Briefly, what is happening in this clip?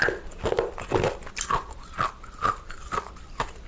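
Close-miked eating of agar-agar noodles in cold soybean soup: slurps and chewing with crunches, and many sharp clicks of a plastic spoon in a glass bowl.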